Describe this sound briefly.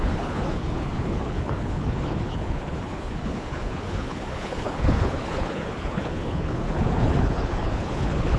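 Seawater waves washing and breaking against a rock jetty, with a steady wind rumble buffeting the microphone.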